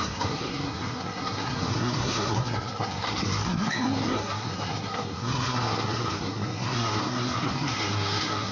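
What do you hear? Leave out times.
Engines of trucks and cargo-handling machinery running, with a few sharp metal clanks.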